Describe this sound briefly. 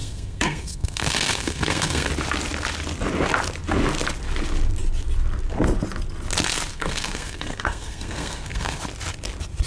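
Soft, crispy freshie chalk blocks crushed and crumbled between bare hands in a bowl of powder. The crunches are irregular.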